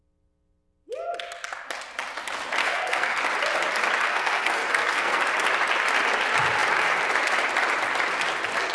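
Audience applause breaking out after about a second of near silence, opening with a short rising cheer, then building over the next two seconds into steady clapping.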